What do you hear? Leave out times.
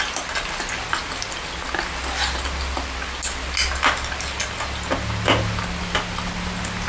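Close-miked mouth sounds of chewing soft boneless chicken feet and meatballs in a thick spicy sauce, with scattered small clicks and smacks, and chopsticks clicking against the dish.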